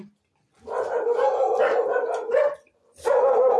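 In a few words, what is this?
dog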